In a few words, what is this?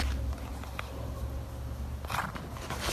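footsteps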